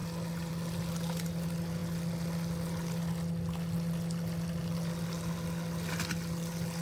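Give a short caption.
Water pouring in streams from a top-loading washing machine's fill spout onto a drum full of suds.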